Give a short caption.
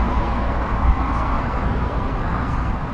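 Street traffic: vehicles passing with a steady engine and tyre hum that swells and fades.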